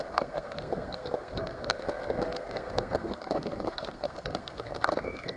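Running footsteps slapping on wet, rain-soaked paving, a quick run of irregular thuds over a steady hiss of rain.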